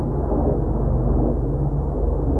Warren Landing Rd, Garrison, NY, USA - Tidal Wetland, Hudson River Estuary
Soundscape recorded at the Constitution Marsh Audubon Center and Sanctuary trail located on the east side of the Hudson River.
This tidal marsh is a vital natural habitat for many species of wildlife and is a significant coastal fish habitat and a New York State bird conservation area.